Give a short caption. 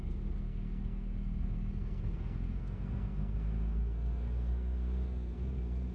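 Vehicle cabin noise while driving: a steady low rumble of engine and tyres.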